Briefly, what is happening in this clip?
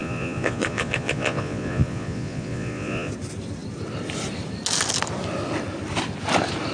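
Stones and crumbly clay rubble handled by hand: scattered crunches and knocks.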